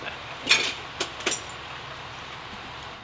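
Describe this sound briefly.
A few light knocks and clacks.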